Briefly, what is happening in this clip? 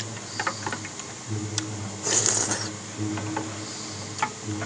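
Slurping of thick noodle soup from a spoon, in several short noisy bursts, with chopsticks and spoon clicking against a glass bowl in between.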